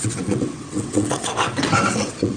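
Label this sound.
circuit board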